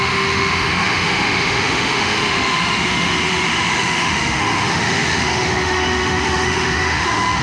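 Diesel farm tractor engines running hard under heavy load, hauling a towering sugarcane trolley: a loud, steady engine drone whose pitch dips slightly about two seconds in.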